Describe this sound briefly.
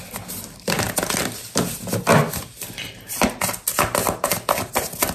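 A deck of tarot cards being shuffled by hand: the cards slap and tap against each other in irregular, sharp clacks.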